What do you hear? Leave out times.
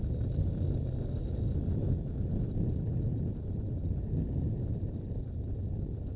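Steady low road and engine noise of the camera's own vehicle creeping through queued traffic, with a faint engine note that wavers in pitch as it speeds up and slows.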